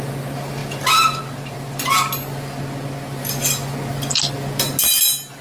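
About four light metallic clinks and taps, a couple of them with a short ring, as the new steel floor pan is worked into position against the rocker. A steady low hum runs underneath.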